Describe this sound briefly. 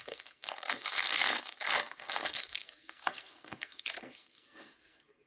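Foil wrapper of a football trading-card pack being torn open and crinkled by hand, in three spells of rustling.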